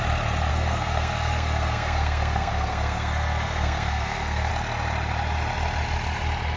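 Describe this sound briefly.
Al-Ghazi diesel tractor engine running steadily as it works the field, a low, pulsing rumble.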